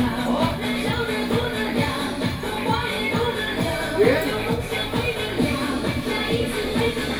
In the nursing home, Binaural recordings, Zoom H6+ Soundman OKM II
24 December 2013, ~10:00